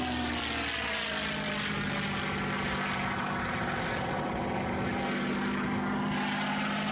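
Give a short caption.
P-51D Mustang's Packard Merlin V12 engine at display power as the fighter passes close overhead.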